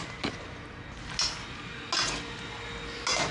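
A green plastic serving spoon stirring pasta salad in a metal bowl, knocking and scraping against the bowl's side: a quick run of knocks at the start, then a single knock every second or so as the salad is turned over.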